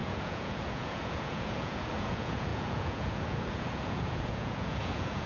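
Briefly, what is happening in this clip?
Ocean surf breaking and washing in, with wind buffeting the camcorder microphone as a low rumble.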